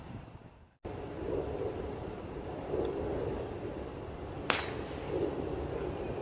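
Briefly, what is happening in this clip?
A golf club striking the ball on a tee shot.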